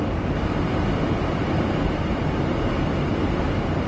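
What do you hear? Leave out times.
Steady in-flight cabin noise of a Boeing 737-800 heard from a window seat over the wing: an even rush of engine and airflow noise with a strong low hum underneath.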